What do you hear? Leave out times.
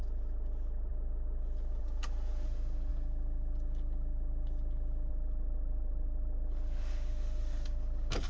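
Steady low idling drone of a Chevrolet Winstorm's engine, heard from inside the cabin.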